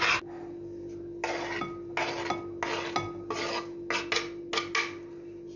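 Kitchen knife cutting a green bell pepper on a wooden cutting board, then scraping the chopped pieces off the board into a glass bowl in a run of short rasping strokes, with a louder clatter near the end.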